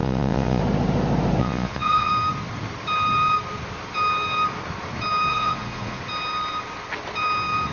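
A dump truck's backup alarm beeps six times, about once a second, as the truck reverses out of a garage door. A low steady rumble comes first and stops about one and a half seconds in.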